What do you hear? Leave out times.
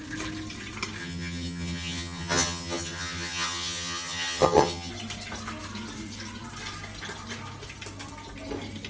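Clatter of metal cookware.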